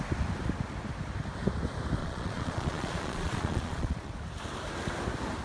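Sea waves washing onto the shore, with wind rumbling on the microphone.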